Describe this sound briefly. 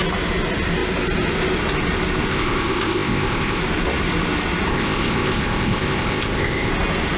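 Steady hiss of a Boeing 737-800's cabin air system at the gate.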